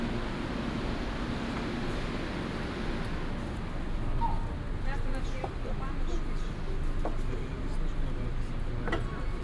Acropoli-Syngrou, Athens, Greece - (533) Metro ride from Acropoli to Syngrou
Binaural recording of a metro ride with line M2 from Acropoli to Syngrou.
Recorded with Soundman OKM + Sony D100.